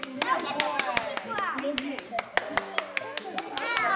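A few people clapping by hand: sharp, uneven claps that go on through the stretch, with excited child and adult voices between them.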